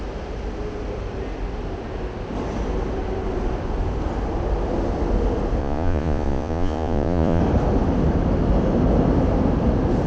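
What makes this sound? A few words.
train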